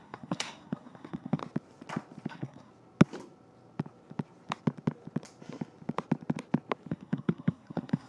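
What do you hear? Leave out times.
Stylus tapping and sliding on a tablet screen during handwriting.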